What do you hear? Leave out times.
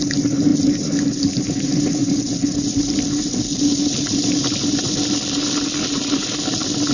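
Compressed air rushing through a duct-cleaning air dislodger's whip hoses inside ductwork.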